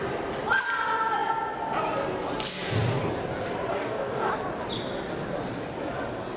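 Several thuds of feet stamping and landing on a carpeted competition floor during a wushu routine, the sharpest a little under two and a half seconds in, over voices chattering in a large hall.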